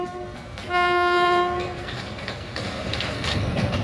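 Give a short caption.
PHA-20 series diesel locomotive's horn sounding three blasts: two short ones in quick succession.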